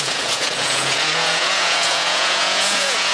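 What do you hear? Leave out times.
Rally car engine running hard on a special stage.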